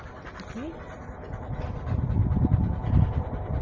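A dog panting, louder in the second half.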